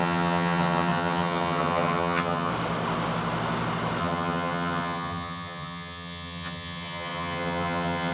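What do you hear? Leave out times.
1960s Westinghouse Mobilaire 5000 window air conditioner running with its compressor just cut in by the thermostat: a steady low hum under the rush of the fan's air.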